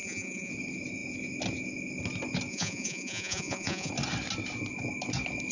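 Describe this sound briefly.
Clicks and knocks of refrigerant hoses, valves and fittings being handled on a manifold gauge, vacuum pump and R134a can.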